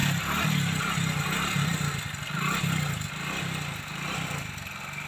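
Hero Splendor Plus motorcycle's single-cylinder four-stroke engine running steadily, getting gradually quieter over the few seconds as the revs settle, now fed through a newly fitted inline petrol filter.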